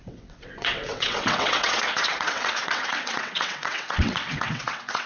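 Audience applauding, the clapping starting about half a second in and continuing steadily.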